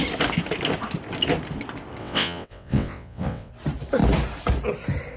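Glass storm door swinging shut and latching, with scattered knocks and clatter, a loud thump about four seconds in, another about a second later, and a short rising squeak just before the end.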